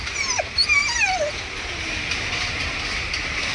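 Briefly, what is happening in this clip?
German Shepherd whimpering.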